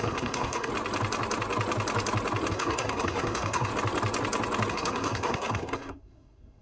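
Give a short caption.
Bernina 1230 sewing machine (Riccar RCM 1230 badge) stitching a decorative pattern, with the rapid rattle of the needle mechanism. It sews in several runs.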